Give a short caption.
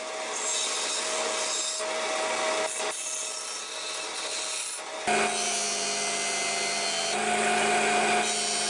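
Bandsaw cutting through an aluminum plate across a TIG weld.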